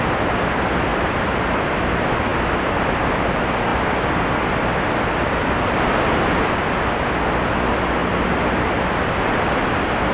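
Steady, even static hiss from the audio channel of a 5.8 GHz analog FPV video receiver.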